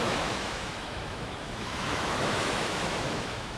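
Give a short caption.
Small ocean waves breaking and washing up on a sandy beach.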